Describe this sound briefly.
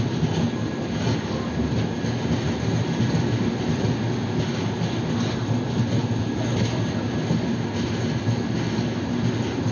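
Indian Railways express train running, a steady low noise of the coach and its wheels on the rails.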